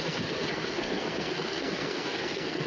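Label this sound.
rain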